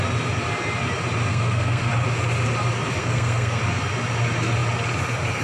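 Steady low hum with an even hiss: a convenience store's background noise.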